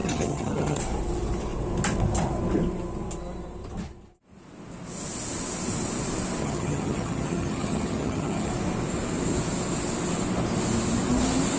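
Keihan electric train running, with a few clicks from the wheels and a steady running noise, fading out about four seconds in. After that the train noise returns, and a motor whine rises steadily in pitch as a train accelerates.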